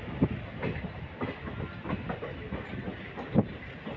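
Passenger train's wheels clattering over rail joints and points, a steady rumble broken by irregular knocks, with one louder knock about three-quarters of the way through.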